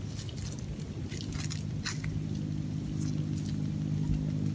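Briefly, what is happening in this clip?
Hands digging and pulling in wet mangrove mud at a crab burrow: irregular crunching, squelching and snapping of mud and roots.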